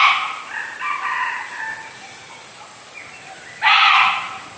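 Two loud animal calls about four seconds apart, each about half a second long, with a fainter call between them.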